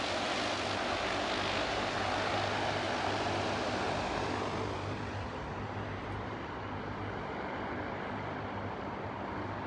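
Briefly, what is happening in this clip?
De Havilland Canada Dash 8-100 twin-turboprop engines and propellers running loud as the aircraft rolls along the runway after landing.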